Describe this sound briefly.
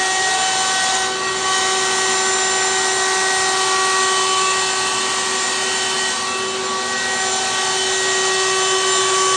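Wood router on a CNC machine switched on.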